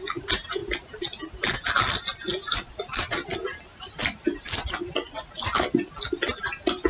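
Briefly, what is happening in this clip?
Close-up chewing of crisp pizza crust: irregular crunches and wet mouth clicks.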